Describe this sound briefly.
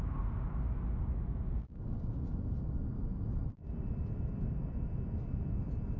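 Joetsu Shinkansen train running at speed, heard from inside the passenger cabin: a steady low rumble and rush of running noise with faint high whining tones.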